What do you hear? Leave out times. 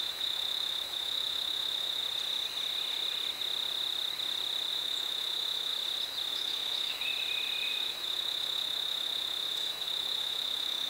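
An insect trilling steadily at one high pitch, with a slight regular pulse, over faint outdoor ambience; a few faint short calls come and go in the background.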